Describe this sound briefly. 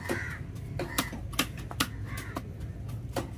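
Large knife chopping through tuna head and bone onto a wooden chopping block.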